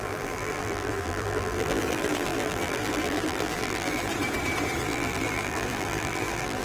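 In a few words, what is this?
drill press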